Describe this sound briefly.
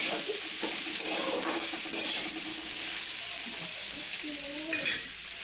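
Chopped okra (bhindi) frying in a metal pan on a gas stove, with a steady sizzle that grows louder.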